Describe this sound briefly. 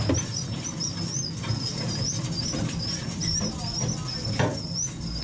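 Snapper being unhooked with pliers: scattered short clicks and knocks over a steady low drone, with a high wavering whistle running throughout.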